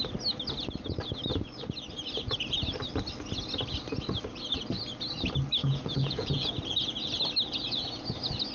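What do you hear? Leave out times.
A brood of day-old chicks peeping without pause, many high chirps overlapping, with frequent close knocks and rustles right at the microphone.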